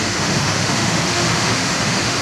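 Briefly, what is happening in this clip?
Model railway trains running: a steady whir and rumble from the motors of model Class 47 and Class 37 diesel locomotives and their wagons rolling on the track.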